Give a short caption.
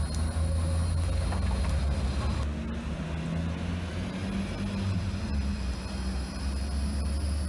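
City trams running on street track: a steady low rumble of steel wheels on the rails and the tram's running gear, with no clear squeal standing out.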